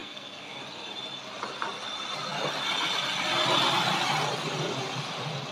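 Tri-ang model locomotive and coaches running on the track: a steady motor whirr with wheels rattling over the rails, with a couple of clicks about one and a half seconds in. It gets louder as the train passes close about three and a half seconds in.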